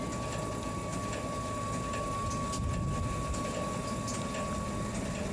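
Gas station fuel dispenser pumping fuel into a pickup truck's tank: a steady high whine over a low rumble, with a few faint clicks and a brief louder low thump about two and a half seconds in.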